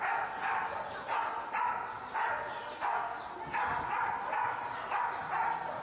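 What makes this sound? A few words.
dog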